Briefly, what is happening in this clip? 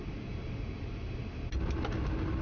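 Embraer E195-E2's Pratt & Whitney PW1900G geared turbofan being started, heard from the cockpit.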